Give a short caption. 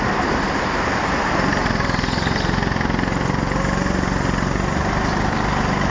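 Go-kart engine running hard on a lap, its pitch rising and falling with the throttle.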